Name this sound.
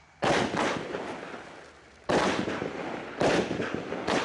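fireworks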